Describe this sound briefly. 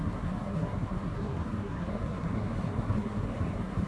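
Steady road noise inside a moving vehicle on a highway: a low engine and tyre drone.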